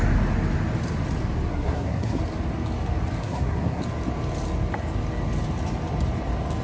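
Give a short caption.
Cars driving past on a city street.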